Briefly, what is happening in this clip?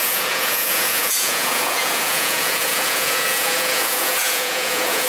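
Forklift engine running steadily, with a steady whine over it and a couple of faint knocks.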